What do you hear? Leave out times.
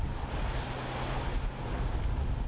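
Strong wind buffeting the microphone over the sea's wash, with a steady low engine hum from motor escort boats running at speed that fades in and out.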